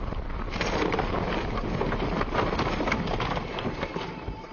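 Vehicle noise with a dense run of knocks and rattles, easing off about three and a half seconds in.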